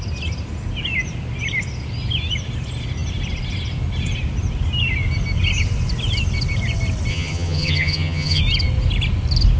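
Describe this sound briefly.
Forest birdsong: many small birds chirping and calling in quick, short notes.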